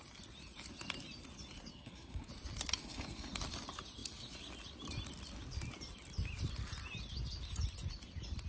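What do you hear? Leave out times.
Freshly lit twig kindling fire crackling and popping as resin-soaked birch bark burns.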